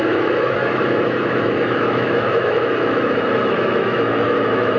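A steady mechanical engine sound, an even drone with a hiss and a few faint held tones, with no breaks or change in level.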